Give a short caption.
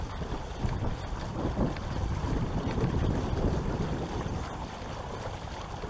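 Wind buffeting the camera microphone in irregular low gusts, over water lapping and splashing against a moving plastic kayak's hull.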